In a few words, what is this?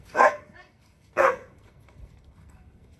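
dog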